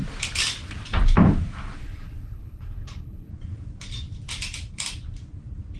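A few dull thumps of a person stepping and kneeling down onto a plywood board on the floor, the loudest about a second in. Then several short scratching strokes follow as a razor knife scores a clear plastic liner sheet.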